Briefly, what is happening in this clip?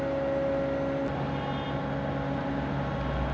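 Tracked lifeboat launch-and-recovery tractor running, a steady machine whine with an engine rumble underneath.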